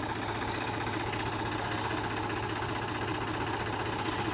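Mahindra tractor's direct-injection diesel engine running steadily at low revs, hauling a fully loaded trolley at crawling speed.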